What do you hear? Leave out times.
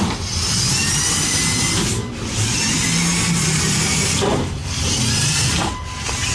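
Lego Technic RC buggy's electric motors and gearing whirring as it drives, a faint whine rising and falling with the throttle and broken by several short pauses.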